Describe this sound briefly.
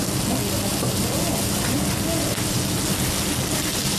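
Chicken and pork sizzling on a hot steel teppanyaki griddle, a steady frying hiss, with three brief sharp clicks along the way.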